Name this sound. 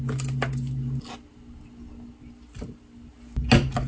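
tapping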